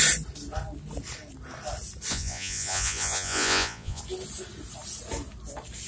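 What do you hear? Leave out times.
Cleaning a granite countertop.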